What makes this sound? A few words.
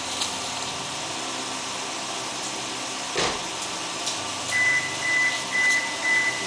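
beeping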